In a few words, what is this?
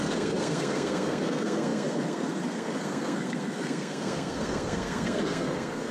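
sea waves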